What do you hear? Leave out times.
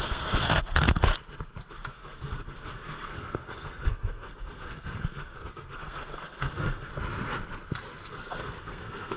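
Spinning reel being worked against a hooked salmon, with wind buffeting the microphone.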